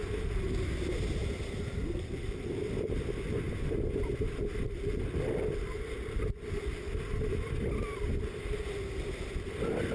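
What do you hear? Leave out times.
Wind buffeting an action camera's microphone during a downhill ski run, deep and uneven, over the steady scrape and hiss of skis sliding on packed snow.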